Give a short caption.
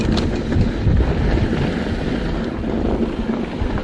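Mountain bike ridden fast down a dirt trail: wind buffeting the microphone over tyre and chassis rattle, with a few sharp knocks from the bike over rough ground.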